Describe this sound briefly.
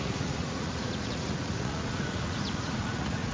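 Outdoor ambience: a steady low rumble with a few faint, short, high bird chirps now and then.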